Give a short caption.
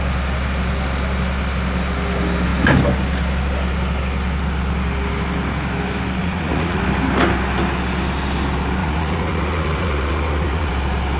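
Wheeled excavator's diesel engine running steadily, with three short knocks over it.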